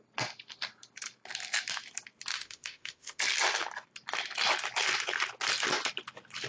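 Wrapper of a hockey trading card pack being torn open and crinkled by hand: a run of irregular crinkling, tearing rustles.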